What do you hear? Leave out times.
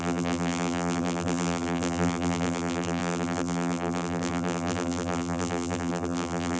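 Steady road noise heard from inside a car's cabin while driving on wet pavement in light rain: tyre hiss with a low, even engine and drivetrain drone.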